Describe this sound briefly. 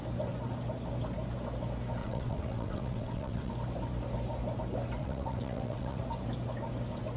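Steady trickle of water running into an aquarium, as from a filter return, with a low steady hum underneath.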